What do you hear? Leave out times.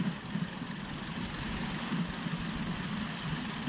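A miniature live-steam tank locomotive hauling a ride-on passenger car along a ground-level track, heard from the car: a steady, loud running rumble and clatter of wheels on the rails.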